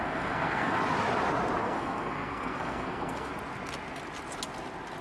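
A steady rushing noise like a road vehicle passing, swelling about a second in and slowly fading, with a few faint clinks of metal being handled.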